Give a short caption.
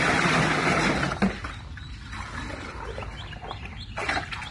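Rainwater poured from a cut-open plastic jug into a plastic ice chest.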